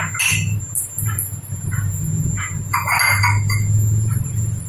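Two sharp clinks of a glass bowl against the kadhai, then scattered light pops and crackles from the hot oil in the pan, over a low steady hum.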